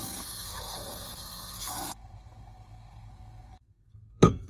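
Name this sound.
water tap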